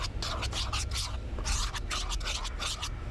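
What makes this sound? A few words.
slime stirring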